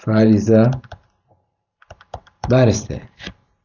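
A man speaking in two short phrases, with a few light clicks in the pause between them.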